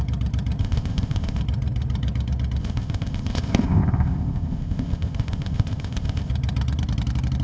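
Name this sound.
motorcycle exhaust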